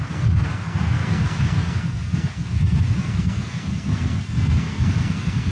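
Low, uneven rumble with a soft hiss: the background noise of a large, crowded church during a silent pause in prayer.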